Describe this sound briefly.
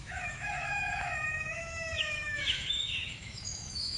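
Outdoor ambience of birds chirping and calling.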